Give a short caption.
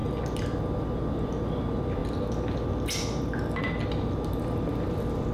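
Eating sounds of green-lipped mussels on the half shell: scattered light clicks and taps of a spoon and shells on a plate and sauce bowl, with soft wet mouth sounds of eating.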